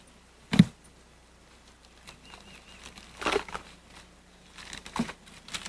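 Mostly near silence, broken by a brief rising squeak at the very start, a single sharp knock about half a second in, and short bursts of rustling and crinkling as a child rummages through a wicker Easter basket of wrapped candy and small gifts.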